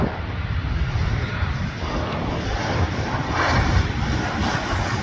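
Jet engines of a Boeing 737-700 (CFM56) landing: a steady rushing rumble as the airliner comes over the threshold and touches down, a little brighter around touchdown.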